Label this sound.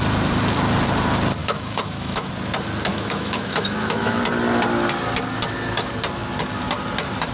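takoyaki griddle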